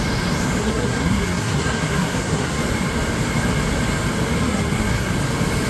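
Hot tub jets running: water churning with a steady low rumble.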